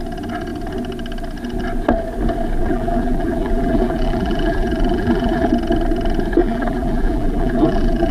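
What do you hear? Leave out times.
Bicycle riding over rough gravel and pavement, heard through a bike-mounted action camera: a steady rumble and rattle of tyres and mount, with scattered sharp knocks from bumps.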